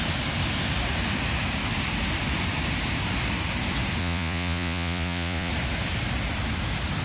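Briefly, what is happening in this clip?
Waterfall.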